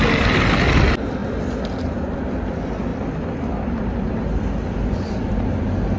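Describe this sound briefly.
Steady rumbling vehicle noise: a deep low rumble under a hiss, like a car in motion.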